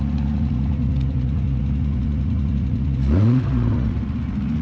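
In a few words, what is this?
car engine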